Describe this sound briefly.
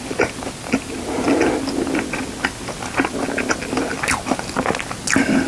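Close-miked chewing of a mouthful of raw honeycomb.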